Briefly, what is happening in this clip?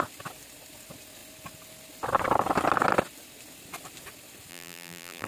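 Kitchen knife slicing sausages on a wooden cutting board.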